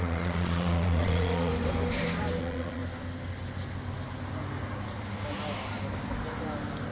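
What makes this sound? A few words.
engine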